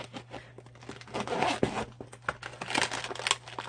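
Holographic plastic zipper pouch crinkling and crackling as it is handled, with its zip pulled open in two longer noisy runs.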